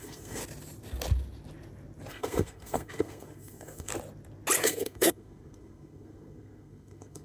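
Handling noise from an indoor football shoe being turned in the hands: fingers rubbing and scraping on its mesh collar and rubber sole, in scattered short rustles. A low thump comes about a second in, and a brief cluster of sharper scraping comes about five seconds in.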